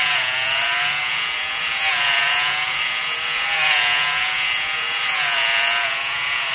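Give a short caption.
Brush cutter engine running while mowing grass and weeds.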